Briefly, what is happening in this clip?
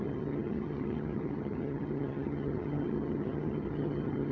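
Steady low rumble of an underground station platform beside a standing Victoria line train.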